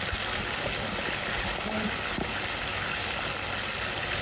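Goat meat cubes sizzling steadily in hot oil in an aluminium pot as they sear and brown. There is a single light knock about two and a half seconds in.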